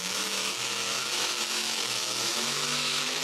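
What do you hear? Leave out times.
Supercharged engine of a modified two-wheel-drive pulling truck at full throttle as it drags the sled down the track. It runs loud throughout.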